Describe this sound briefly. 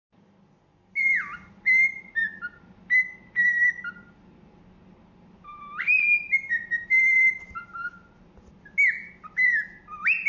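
Pet cockatiel whistling a learned tune: five short phrases of clear high notes, many sliding up into held tones, with brief pauses between phrases.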